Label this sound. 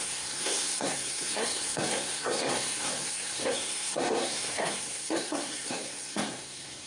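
ladle and pan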